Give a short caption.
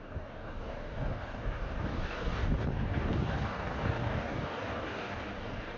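Volvo FH460 truck's diesel engine idling, heard from outside the open cab, with uneven bumps and scuffs as someone climbs down the cab steps.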